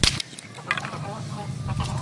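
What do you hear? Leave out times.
Wood fire crackling and snapping in a clay tandoor oven.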